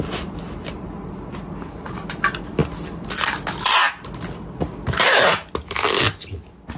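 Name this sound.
packing tape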